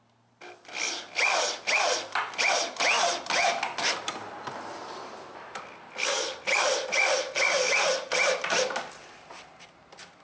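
Corded power drill driving a long wood screw into a pressure-treated 2x4, the trigger pulsed in quick short bursts with the motor whirring up each time, in two runs of a few seconds. A few light clicks follow near the end.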